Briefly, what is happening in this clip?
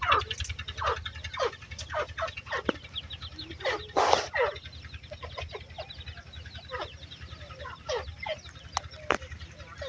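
Grey francolin chicks peeping faintly: many short, high calls that drop in pitch, in quick runs.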